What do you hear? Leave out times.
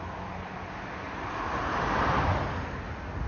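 Road traffic: cars passing one after another, three swishes that swell and fade, over a low engine hum.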